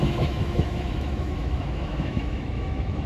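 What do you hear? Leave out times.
Merseyrail Class 507 electric multiple unit pulling past the platform: a slowly rising motor whine over a rapid clatter of wheels on rail joints, fading as it draws away.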